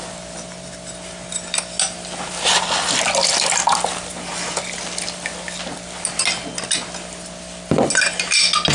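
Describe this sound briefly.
Kitchen utensils clattering and a hand-held citrus juicer squeezing half a lime over a glass measuring cup.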